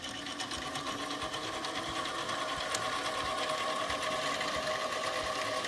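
Harbor Freight mini lathe running, its motor and gear train giving a steady whine with a fast mechanical whir, growing a little louder as a 60-degree threading tool is fed into spinning aluminum bar stock to cut a groove.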